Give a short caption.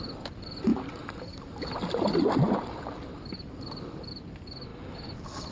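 Hooked trout splashing and thrashing at the water's surface as it fights the line while being tired out before netting.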